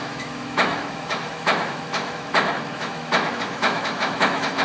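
Crane lifting a sailboat: a steady engine hum under repeated clanks, each with a short hiss, about one a second at first and coming quicker, about three a second, in the second half.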